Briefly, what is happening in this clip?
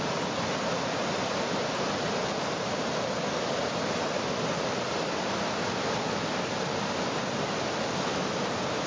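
Waterfall and river rapids rushing steadily over rocks.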